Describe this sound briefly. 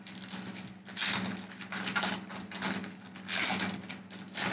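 Pokémon trading cards and a booster pack handled by hand.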